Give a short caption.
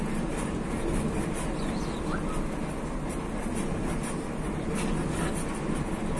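Cabin noise of an intercity executive coach on the move: a steady engine and road rumble with frequent rattles and knocks from the bodywork.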